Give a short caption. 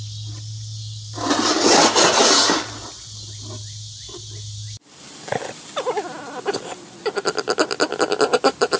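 A husky growling and grumbling over its food bowl in two noisy bursts.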